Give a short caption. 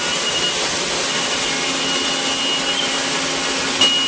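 CNC machining centre milling a mold core with an end mill under coolant spray: a steady high-pitched spindle and cutting whine over a hiss of spray.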